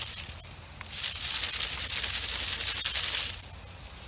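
Dried money plant (honesty) seed pods rattling with a dry, papery rustle as the stalk is shaken: a short burst at the start, then a longer one from about a second in that fades near the end.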